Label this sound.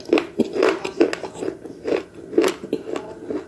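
chalk chewing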